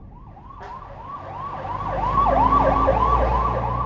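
A siren wailing in quick rising-and-falling sweeps, about four a second. It grows louder over the first two seconds and then holds steady.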